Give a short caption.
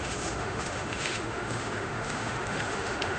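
Fingers squishing and mixing rice with curry on a steel plate, with chewing and scattered short clicks.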